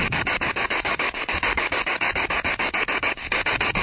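Ghost-hunting spirit box (radio sweep device) scanning through stations: a continuous hiss of static chopped into rapid, even pulses, about ten a second.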